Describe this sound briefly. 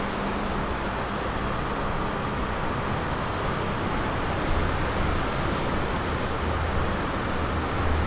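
Street traffic: motor vehicle engines running with a steady low hum under a continuous wash of road noise.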